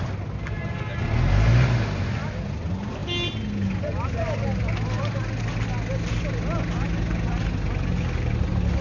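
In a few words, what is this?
car engine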